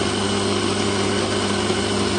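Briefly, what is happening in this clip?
Espresso machine pump running with a steady electric buzz.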